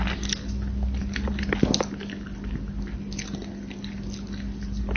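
A person chewing and biting food close to the microphone: faint, scattered crunches and mouth clicks over a low steady hum.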